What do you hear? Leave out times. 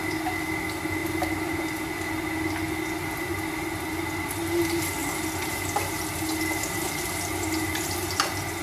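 Oil sizzling steadily in a wok on a gas burner as ingredients are sautéed, over a steady hum, with a few sharp clicks of the spatula against the pan.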